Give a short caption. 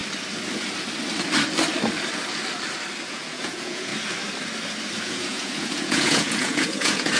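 Motorised Lego train running along plastic track.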